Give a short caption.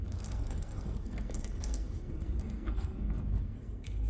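Irregular light clicks and crinkling, scattered unevenly, over a steady low hum.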